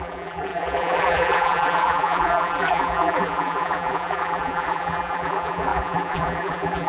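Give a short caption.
Football stadium crowd roaring as a late goal goes in.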